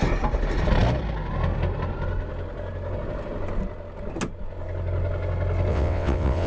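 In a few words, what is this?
truck engine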